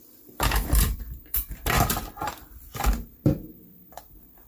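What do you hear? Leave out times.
A stamping platform with a clear acrylic lid being brought in and set down on a craft mat.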